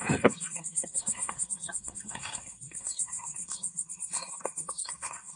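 Cicadas buzzing with a steady, fast pulsing, over irregular crackles of footsteps through dry grass and brush; one louder crunch comes about half a second in.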